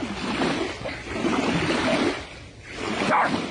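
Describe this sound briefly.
A corded-coat dog swimming, breathing hard in rhythmic noisy puffs.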